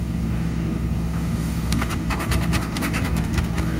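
The edge of a casino chip scratching the coating off a lottery scratch-off ticket in quick repeated strokes, starting about one and a half seconds in and getting busier.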